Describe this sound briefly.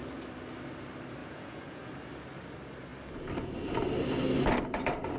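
New Holland loader tractor's engine running steadily while the loader works a tote bag of soybean meal.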